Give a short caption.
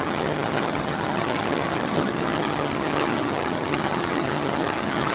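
Wind on the microphone and harbour water washing against a stone embankment, with the faint steady hum of a small fishing boat's engine passing.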